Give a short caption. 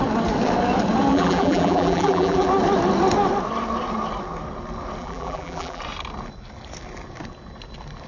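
RC crawler's 540-size 27-turn brushed electric motor and geared drivetrain whining as it drives, the pitch wavering up and down with the throttle.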